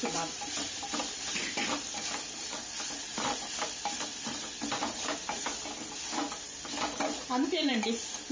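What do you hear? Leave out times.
Chopped sword beans sizzling in oil in a clay pot, with a wooden spoon stirring and scraping through them.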